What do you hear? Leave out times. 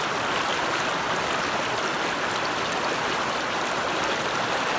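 Steady rushing of a shallow, rocky stream.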